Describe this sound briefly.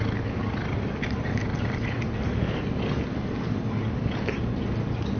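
Cats eating treats from a hand: faint scattered little clicks and smacks of chewing and licking over a low steady hum.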